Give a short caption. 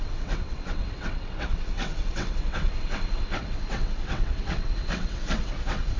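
Durango & Silverton K-36 narrow-gauge steam locomotive No. 480 working upgrade.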